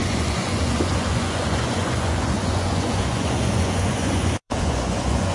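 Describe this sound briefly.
Creek water rushing over rock rapids in a narrow channel.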